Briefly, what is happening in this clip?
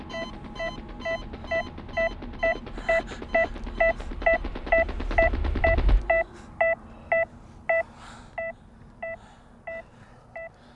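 Heart-rate beeps from a Lifepak 12 cardiac monitor.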